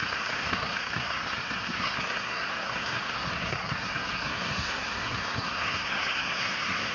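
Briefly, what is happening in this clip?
Diesel engine of a Mercedes-Benz Axor fire engine (TLF 20/40-SL tanker) starting.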